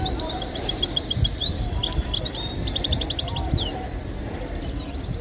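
A caged songbird singing a fast run of high chirps and trills that ends with a quick falling whistle about three and a half seconds in, followed by a few faint chirps, over low steady background noise.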